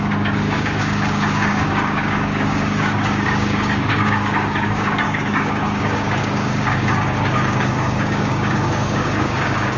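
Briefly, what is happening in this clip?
Small engine of a portable concrete mixer running steadily.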